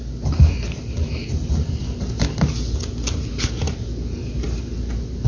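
Trading cards being handled by hand: scattered light ticks, taps and slides as cards are shuffled through the fingers and set down on the table, over a faint steady low hum.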